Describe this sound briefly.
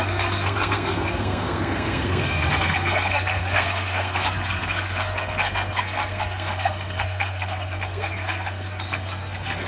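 Bulldozer working dirt: its diesel engine runs steadily under load with a constant high whine and a continuous rattle and clank.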